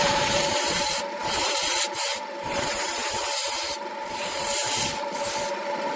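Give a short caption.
A large wood lathe spins a wooden blank while a hand-held turning chisel cuts into it. The cutting edge makes a steady rasping scrape against the wood over a constant hum, and the scrape dips briefly several times as the tool eases off.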